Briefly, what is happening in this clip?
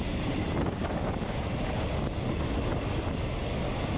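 Steady rolling rumble of a moving passenger train, its wheels running on the rails, with occasional faint clicks.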